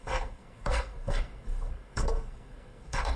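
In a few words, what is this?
spoon in pan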